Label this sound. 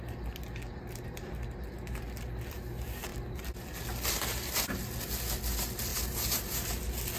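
handling noise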